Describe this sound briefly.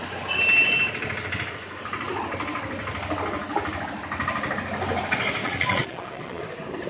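Street traffic noise from passing vehicles, with three short vehicle-horn toots spread through.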